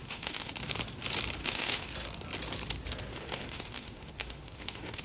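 Metallic foil fringe crinkling and rustling as it is handled, with many small irregular crackles.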